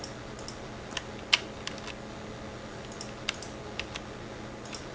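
Computer keyboard and mouse clicking: about a dozen short, irregularly spaced keystrokes and clicks, the loudest about one and a half seconds in.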